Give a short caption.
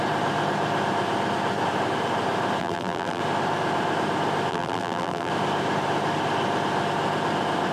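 A steady mechanical drone with several held tones, like an engine or machine running without change.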